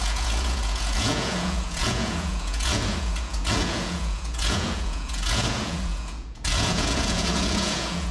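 Junkyard 5.3-litre LS V8 running very loud through open 8-into-1 headers, its revs rising and falling unevenly. Its first runs after the swap, which the owners think is getting way too much fuel.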